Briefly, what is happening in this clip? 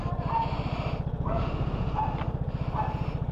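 Single-cylinder four-stroke engine of a Vespa Primavera S 150 scooter idling steadily, with an even low pulse. Faint short calls sound now and then in the background.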